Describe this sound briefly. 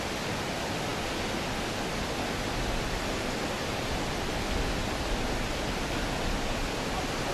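Waterfall and river in a rocky gorge, water rushing steadily in an even roar.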